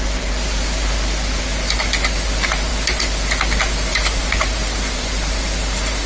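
Typing on a computer keyboard: about a dozen quick keystrokes between about one and a half and four and a half seconds in, over a steady background hiss.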